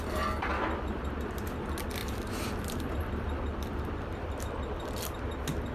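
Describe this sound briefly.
Scattered small metallic jingles and crinkly clicks from a baby's silver bell anklets and plastic lollipop wrappers as the baby moves and handles them, over a steady low hum.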